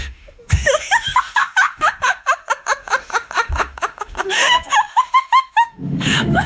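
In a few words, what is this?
laughter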